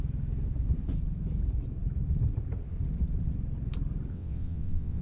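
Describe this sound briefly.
A small open boat's engine running steadily under way, heard as a low rumble mixed with wind buffeting the microphone; a few sharp clicks stand out now and then.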